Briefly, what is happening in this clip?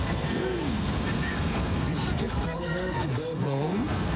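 Surf breaking on a sandy beach and wind buffeting a phone microphone, a steady loud rush.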